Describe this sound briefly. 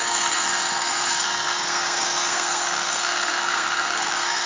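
Power saws, including a band saw, running and cutting wood in a string of short clips.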